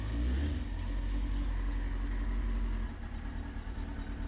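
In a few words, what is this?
motorcycle engine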